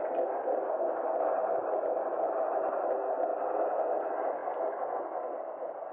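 A steady, dense wash of noise in a dance soundtrack, centred in the middle range with no clear tune or beat, fading out over the last second.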